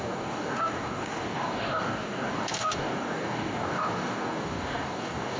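Short distant bird calls, one roughly every second, with a quick cluster of sharp clicks about two and a half seconds in.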